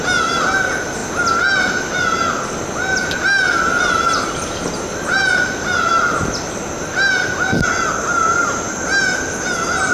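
Laughing falcon calling: a loud call repeated at an even pace, about once every second or two. A single sharp click sounds about seven and a half seconds in.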